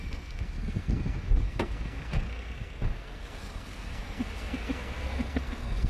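Wind buffeting the microphone as a steady low rumble, with rustling and a few knocks from plastic-wrapped bags being handled; the sharpest knock comes about one and a half seconds in.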